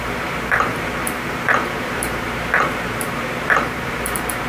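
Selector knob of a Medtronic LIFEPAK 12 defibrillator/monitor being turned and pressed. It gives four sharp clicks about a second apart, with fainter ticks between them, as letters of a name are entered one at a time.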